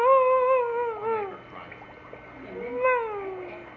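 A baby's wordless vocal calls: a long wavering note, then a second shorter one about three seconds in that rises and then falls.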